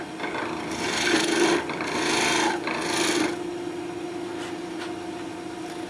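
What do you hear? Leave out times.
Delta wood lathe running with a steady hum while a turning tool cuts the spinning cherry blank in repeated passes.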